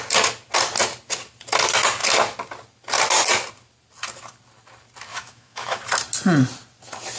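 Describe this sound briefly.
Decorative-edge craft scissors cutting paper: runs of quick, crisp snips with short pauses between runs as the blades work along the patterned edge.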